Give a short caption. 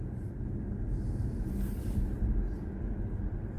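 Steady road and tyre rumble heard inside the cabin of a BMW i4 M50, an electric car with no engine note, as it drives along a town road.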